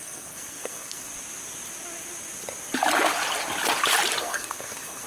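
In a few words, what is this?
water splashing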